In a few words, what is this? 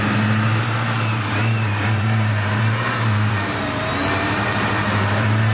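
car engine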